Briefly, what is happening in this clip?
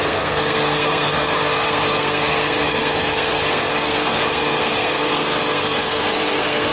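Pressure washer running steadily with a constant motor hum, its high-pressure water jet hissing as it sprays against fence pickets.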